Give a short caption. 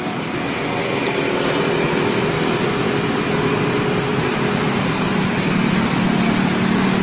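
A motor vehicle passing.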